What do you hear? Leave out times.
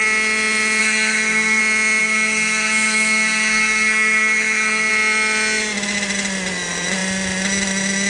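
Thunder Tiger Raptor 30 nitro RC helicopter's two-stroke glow engine and rotor head running steadily as it hovers a foot or two off the grass, giving a loud, high, even whine that holds one pitch throughout.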